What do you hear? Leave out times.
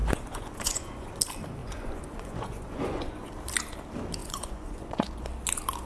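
Close-up eating sounds: biting into and chewing a soft green qingtuan rice cake filled with salted egg yolk and pork floss, with many short mouth clicks and smacks.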